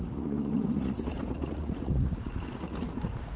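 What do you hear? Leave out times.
Wind rushing over an action camera's microphone while riding a full-suspension e-mountain bike downhill on a trail, with tyre rumble and scattered sharp clicks and rattles from the bike over the ground.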